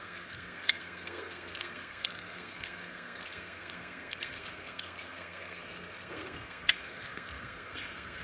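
Hands mixing rice and curry on steel plates: scattered light clicks and taps against the metal, with two sharper clicks, one about half a second in and one near the end, over a steady hiss.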